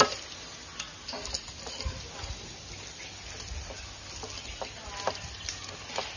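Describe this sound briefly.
Hands kneading wet coriander masala paste on a stainless steel plate and rubbing it onto a whole pomfret.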